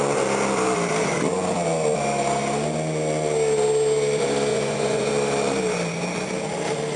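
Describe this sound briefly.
Mazda-powered LMP2 prototype race car's turbocharged four-cylinder engine running at low, steady revs.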